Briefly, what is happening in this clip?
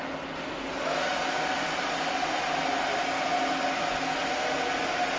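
Doosan DBC-130L-II CNC horizontal boring mill's axis drive whining steadily as the table traverses, ramping down and back up at each of four short stops between moves.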